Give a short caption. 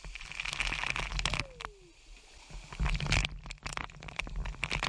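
Water pouring and dripping off a rock ledge onto a paddleboard and the camera, an uneven spattering and splashing of drops that comes and goes in surges, over the sound of the river.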